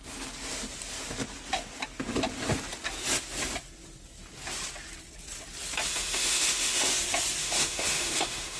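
Food being stirred in a pan, with scattered clinks and scrapes of the utensil and a sizzling hiss that swells about five and a half seconds in.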